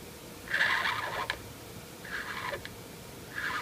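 Faber-Castell PITT Artist Pen brush marker drawn across paper in three short strokes, about a second apart. The marker is somewhat drying up.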